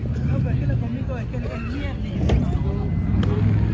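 Spectators' voices chattering in the background over a steady low rumble, with a couple of faint sharp knocks.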